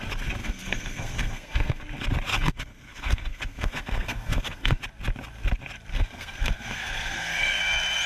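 Rumbling wind and handling noise on a camera microphone being carried on the move, with irregular heavy thumps for about seven seconds, then a steadier hiss.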